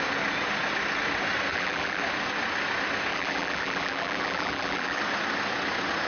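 Steady road-traffic noise of cars running and passing, with an engine idling that fades about half a second in.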